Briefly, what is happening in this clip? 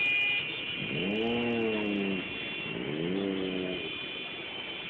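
Massed motorcycles and cars running in slow, packed street traffic.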